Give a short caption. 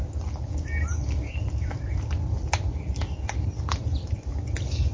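Vervet monkeys foraging for seed on a wooden stump close to the microphone: scattered sharp clicks and crunches of seed being picked up and chewed, over a low steady rumble.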